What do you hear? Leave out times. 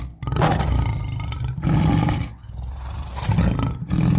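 A lion roaring.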